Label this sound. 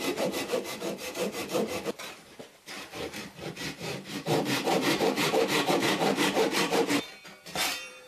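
hand saw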